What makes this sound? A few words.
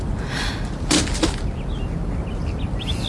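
wooden boards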